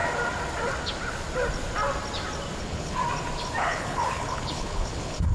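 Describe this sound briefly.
A pack of beagles baying as they run a rabbit: many short, overlapping calls from several hounds at once.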